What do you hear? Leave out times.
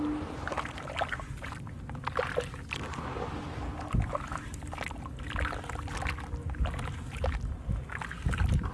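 Hands squeezing and swishing wet sand-and-cement slurry in a basin.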